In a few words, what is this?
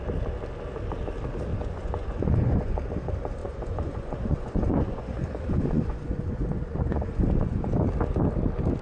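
wind noise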